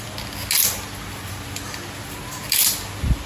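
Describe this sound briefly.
Handling noise from a metal workpiece support stand being set up and adjusted. A few sharp metallic clicks come first.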